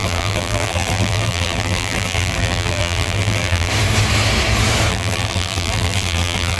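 Loaded iron-ore gondola wagons rolling slowly along the rails, a steady rumbling of wheels and a rough rattling hiss, over the constant low drone of a diesel locomotive engine.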